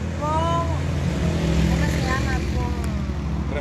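Low rumble of a nearby motor vehicle's engine, swelling about half a second in and easing off near the end, with a few brief spoken words over it.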